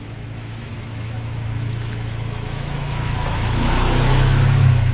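A motor vehicle passing close by, its engine hum growing louder to a peak about four to five seconds in, then starting to fade.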